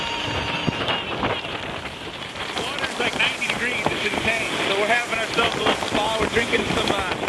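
Strong wind buffeting the microphone and breaking waves rushing along the hull of a sailboat heeled over in rough seas. Crew voices call out through the wind in the middle.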